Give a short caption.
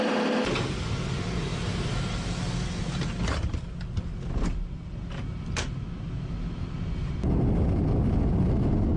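Aircraft noise across several shots of an RAF Voyager tanker. First a steady hum with two held tones beside the parked aircraft.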